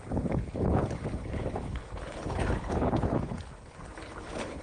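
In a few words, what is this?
wind noise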